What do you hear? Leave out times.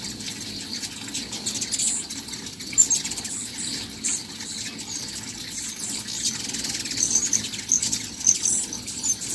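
A crowd of hummingbirds: the humming buzz of many wings with a constant stream of short, high chirps and twitters.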